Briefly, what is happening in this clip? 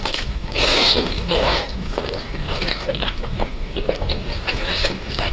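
Biting and chewing of sauce-coated chicken drumsticks, wet mouth sounds and meat pulling apart, with several louder bites spread through.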